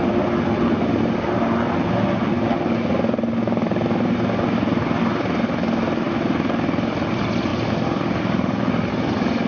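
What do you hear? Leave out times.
Sikorsky S-76B twin-turboshaft helicopter taking off and flying away: a steady loud mix of rotor noise and a high turbine whine that slowly rises.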